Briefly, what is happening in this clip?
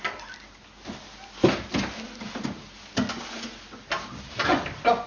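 Footsteps and knocks on steep wooden attic stairs as a person climbs them: irregular wooden thuds and clicks.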